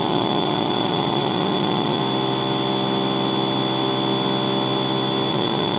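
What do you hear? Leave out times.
Haas VF-6 50-taper CNC milling machine cutting 4140 pre-hard steel under flood coolant: a steady hum of several tones from the spindle and cutter over the hiss of the coolant spray.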